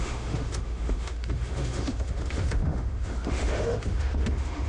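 A person crawling through an attic over wooden trusses and loose blown insulation: scattered knocks, creaks and rustles, over a steady low hum.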